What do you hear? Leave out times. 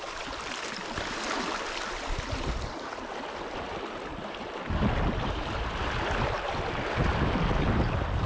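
Brook water rushing steadily over a pool.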